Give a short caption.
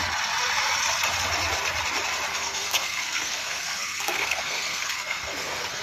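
WPL D12 1/10-scale RC truck driving on concrete.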